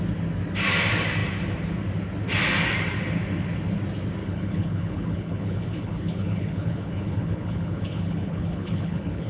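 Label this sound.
water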